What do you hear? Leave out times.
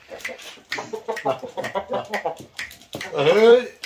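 People talking among roosters.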